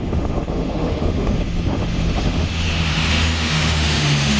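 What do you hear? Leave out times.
Boeing B-17 bomber's four radial engines at full takeoff power during its takeoff roll, growing louder as it approaches.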